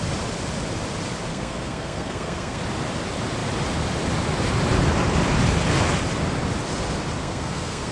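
Ocean waves washing and breaking against a rocky shore: a continuous rush of surf that swells to a louder break about five seconds in and then eases off.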